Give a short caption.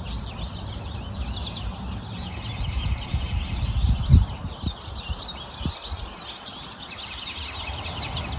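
A flock of small finches chirping and twittering continuously in quick, high notes, which the observer takes mostly for yellow finches (American goldfinches) mixed with some other finch.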